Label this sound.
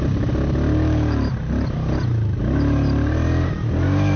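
ATV engine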